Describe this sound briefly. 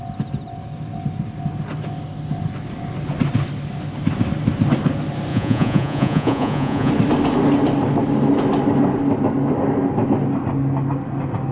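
Ohmi Railway 800-series electric train (set 809F) running past, with a steady motor hum and wheels clacking over rail joints.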